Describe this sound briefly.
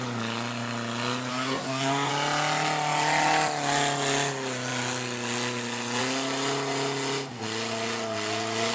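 Toyota 22R four-cylinder engine revving hard in a burnout, its rear tyres spinning in smoke.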